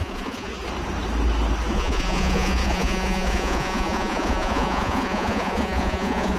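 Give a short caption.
A van driving past on the street.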